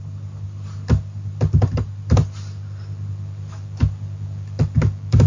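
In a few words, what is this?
computer keyboard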